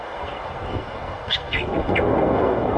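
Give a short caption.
Hood mockingbird (Española mockingbird) giving short, sharp, high calls in small quick clusters, repeated several times, over a faint background rush.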